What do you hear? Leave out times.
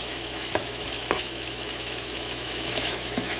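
Seasoned chicken thigh pieces and rice cakes sizzling and frying in a pan, stirred with a spatula. A steady sizzle runs under frequent sharp knocks and scrapes of the spatula against the pan.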